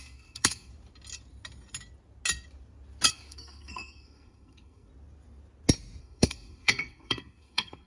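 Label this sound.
hammer on anvil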